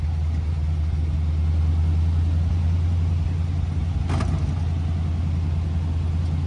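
1932 Ford roadster's flathead V8 running steadily under way, a loud low engine drone with road and wind noise, heard from the driver's seat of the open car. There is a single brief knock about four seconds in.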